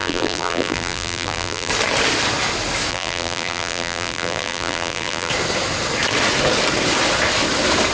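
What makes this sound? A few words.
water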